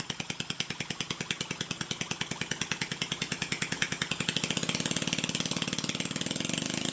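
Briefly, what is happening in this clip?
Scroll Technologies scroll compressor running open with its top shell cut off, first with a fast mechanical rattle.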